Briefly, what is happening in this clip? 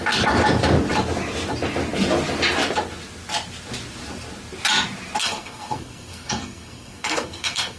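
Irregular metal clanks, knocks and scraping in clusters with pauses between, as the rear axle of a Polaris Scrambler ATV is worked and pried out of its spread bearing carrier.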